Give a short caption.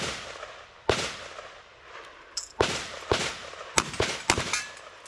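Gunshots in a cowboy action shooting stage.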